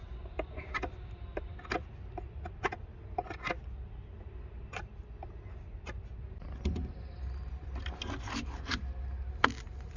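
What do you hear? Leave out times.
Knife whittling a green branch into a flat bark-peeling spud.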